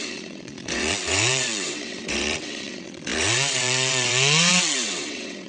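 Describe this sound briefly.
Two-stroke chainsaw idling.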